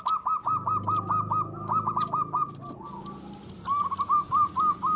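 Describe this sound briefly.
Zebra doves (perkutut) calling in their staccato way.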